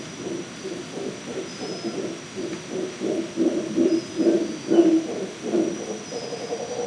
A howler monkey in the forest in Casitas Tenorio, Costa Rica, by the morning.